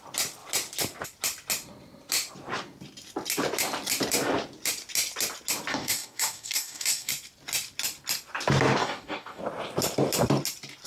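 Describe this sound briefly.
Root rake scratching and combing through the edge of a bonsai root ball.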